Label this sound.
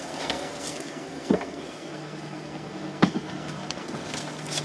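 tractor engine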